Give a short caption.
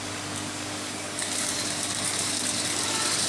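Industrial sewing machine running with a steady motor hum while fabric is fed under the presser foot.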